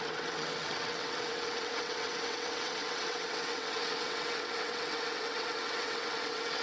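Monarch Model K metal lathe running at a steady speed with an even hum, while a parting tool cuts a groove into the spinning metal bar stock to part off a nut blank, cutting oil being brushed onto the cut.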